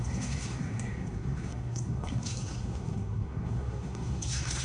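Soaked basmati rice being dropped from a slotted spoon into beef stock in a large pot: faint soft splashes and drips, a few scattered through and the loudest near the end, over a low steady hum.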